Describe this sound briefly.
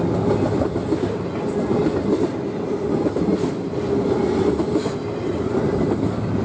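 Double-stack intermodal well cars of a CSX freight train rolling past: a loud, steady rumble of steel wheels on rail with scattered clacks.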